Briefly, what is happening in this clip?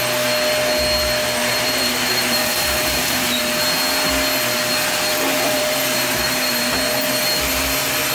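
Upright bagless vacuum cleaner running steadily on carpet with a constant motor whine.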